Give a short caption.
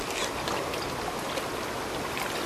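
Sea water lapping and splashing against shoreline rocks, a steady wash with many small scattered clicks.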